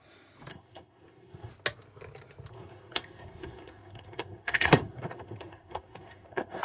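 Hand-cranked die-cutting machine winding a large die and its plates through the rollers, with irregular crackles and clicks as the die cuts the cardstock. There is a louder clatter about five seconds in.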